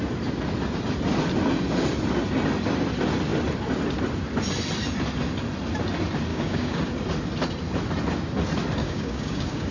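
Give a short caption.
Freight train's covered hoppers and boxcars rolling past close by: a steady rumble of steel wheels on rail with clicking over the joints. High wheel squeals come and go a few times.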